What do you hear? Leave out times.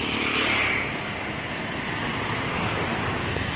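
Street traffic: motorcycles and cars pass one after another over a steady low engine rumble, each pass rising and falling away.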